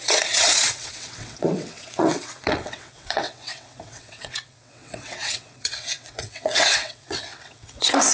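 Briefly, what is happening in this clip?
A spatula scraping and clinking against a bowl as buttercream is loaded into a plastic piping bag, in irregular scrapes and taps.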